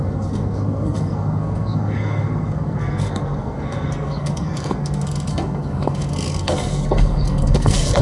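Outdoor ambience with a steady low hum and a few caw-like bird calls. From about six and a half seconds in, wind rumbles on the bike-mounted microphone as the bike gets moving, with sharp clicks and knocks.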